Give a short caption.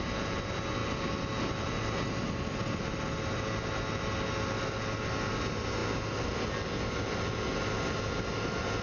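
Remapped Kawasaki Ninja 250R's parallel-twin engine held flat out at a steady high pitch, heard from on board at about 145 km/h, with steady wind rush over the microphone.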